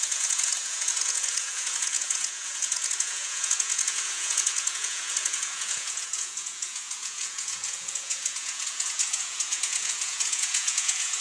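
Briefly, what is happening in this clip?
KATO N-gauge E233 series model train running along its track: a steady, high-pitched rattling hiss of the small wheels and motor.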